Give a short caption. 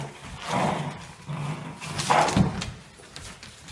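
Dogs growling in tug-of-war play over a rope toy: a low growl repeating in short pulses.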